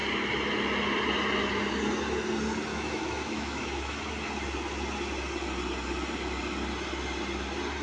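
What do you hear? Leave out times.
Diesel engine of a John Deere wheeled excavator running steadily under load as the machine dumps, swings and digs, with a constant low hum.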